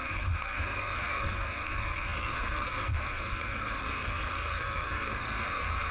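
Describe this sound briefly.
Motorcycle engine running steadily as the bike rides a rough gravel and rock track, with a constant low rumble and a few sharp knocks from the bumps.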